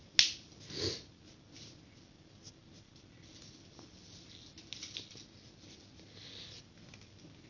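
Siamese kitten pattering and scrabbling about on a laminate floor while batting at a bow toy on a string, with a sharp knock about half a second in, a short rustle just after, and scattered small scratchy ticks and rustles after that.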